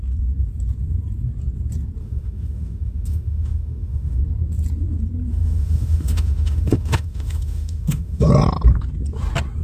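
Steady low rumble inside a parked van's cabin, with light clicks of cutlery against food containers, and a short throaty vocal sound near the end.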